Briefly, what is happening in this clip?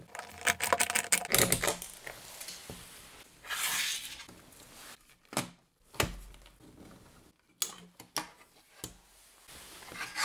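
Hard plastic and metal laptop parts being handled and taken apart by hand: scattered clicks and knocks, with a few short runs of quick rattling clicks.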